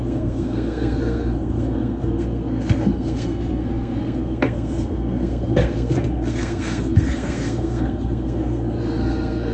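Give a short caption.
Hands rubbing and smoothing flour over rolled-out pie dough on a wooden board, a faint brushing with a few soft taps, over a low steady hum.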